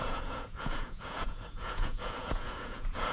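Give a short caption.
A trail runner's heavy breathing, quick, rhythmic panting in and out, with his footfalls on the trail underneath.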